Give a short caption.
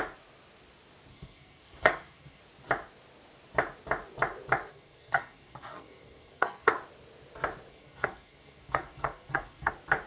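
Kitchen knife chopping potatoes on a wooden cutting board.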